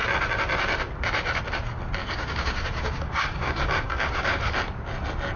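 Round file rasping back and forth on the freshly cut end of a Marzocchi Bomber Z1 fork's steerer tube, deburring it after the angle-grinder cut. It comes as repeated long strokes with brief pauses between them.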